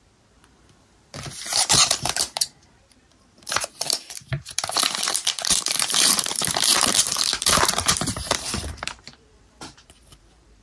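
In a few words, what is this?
card pack wrapper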